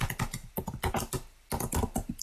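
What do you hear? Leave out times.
Typing on a computer keyboard.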